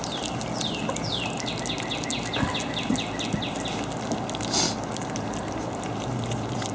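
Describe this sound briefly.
Havanese puppies eating wet food from stainless steel pans.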